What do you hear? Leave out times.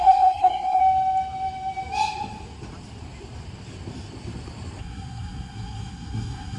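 Narrow-gauge steam locomotive whistle.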